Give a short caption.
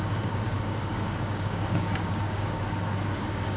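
Rubber spatula folding meringue into chocolate batter in a bowl.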